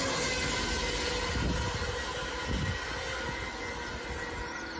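A pair of Class 450 Desiro electric multiple units running away at speed, their rumble and steady hum fading into the distance. Two dull thumps come about one and a half and three seconds in.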